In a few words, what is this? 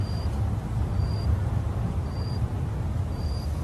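insect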